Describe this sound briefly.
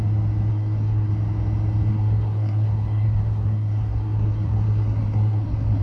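The Fokker 100's rear-mounted Rolls-Royce Tay 650-15 turbofan running steadily at low taxi power, heard inside the cabin beside the engine. It makes a loud, even low hum with a faint thin whine above it.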